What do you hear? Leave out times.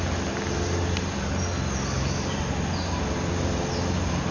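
Steady low outdoor background hum.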